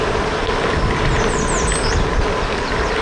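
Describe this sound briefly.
Riding noise from a bicycle on a paved path picked up by a bike-mounted camera: wind rumble and a steady hum.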